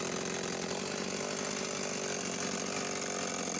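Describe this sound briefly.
Tanaka ECV-5501 two-stroke chainsaw, built on Husqvarna 55 engine internals, just restarted.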